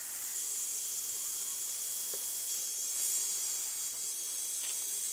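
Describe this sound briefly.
Small rechargeable electric air pump inflating an air mattress: a steady, faint hiss of rushing air with a thin high whine under it.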